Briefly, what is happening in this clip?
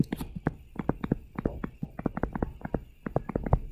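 A stylus tapping and scratching on a tablet screen while words are handwritten: a faint, rapid, irregular run of small clicks.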